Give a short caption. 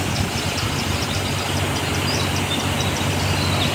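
Outdoor ambience: a steady low rumble.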